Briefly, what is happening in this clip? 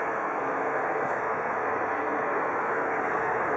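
Train or locomotive running steadily.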